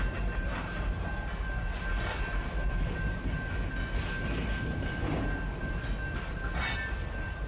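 Loaded freight cars of a CSX train rolling past: a steady low rumble with wheels clacking over rail joints every second or two, and a thin steady high tone over it.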